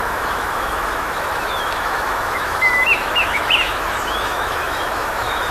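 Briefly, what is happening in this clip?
Small birds chirping now and then over a steady outdoor hiss.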